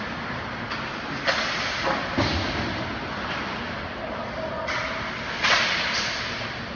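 Ice hockey skates scraping across rink ice, with a few sharp cracks of stick and puck during shots on the goalie; the loudest crack comes about five and a half seconds in.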